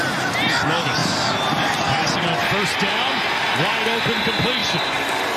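Field audio from a football game broadcast: indistinct shouting voices over a steady background of noise.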